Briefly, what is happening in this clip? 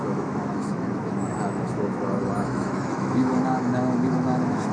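Street traffic noise.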